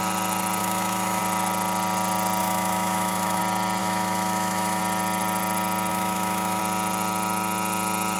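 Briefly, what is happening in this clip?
Yamaha RMAX unmanned helicopter hovering, its two-stroke engine and main rotor making a steady, even drone with a stack of constant tones.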